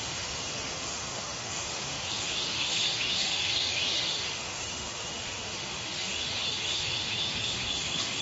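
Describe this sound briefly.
Woodland birdsong over a steady high hiss.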